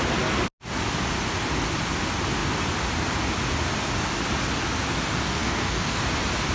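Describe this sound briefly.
Steady rushing of a large waterfall, Wachirathan Falls, pouring over rock.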